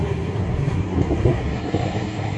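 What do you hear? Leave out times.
Caterpillar C13 ACERT diesel of a 2009 NABI 40-foot transit bus heard from the rear seats.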